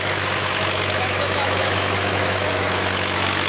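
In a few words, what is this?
tractor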